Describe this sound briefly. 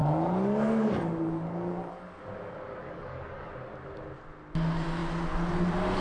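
BMW 135i's turbocharged straight-six through a Berk Technology race catback exhaust, accelerating hard.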